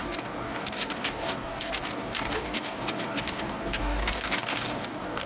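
Metallised anti-static packaging bags crinkling and rustling as they are handled, a dense run of small crackles and clicks, with a soft low bump about three and a half seconds in.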